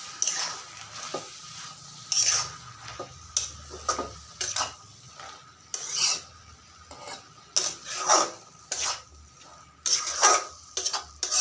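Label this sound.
spatula in wok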